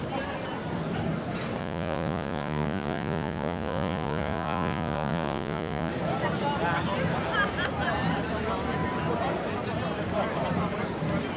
Jean Jaurès, All. du Président Franklin Roosevelt, Toulouse, France - covid 19
anti health pass event Toulouse Center
covid 19